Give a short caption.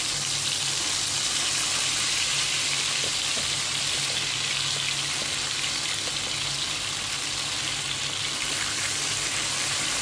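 Potato wedges deep-frying in hot oil, a steady dense sizzle with fine crackles throughout.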